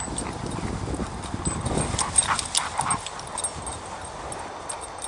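A dog whining briefly about two to three seconds in, among a run of light clicks and taps.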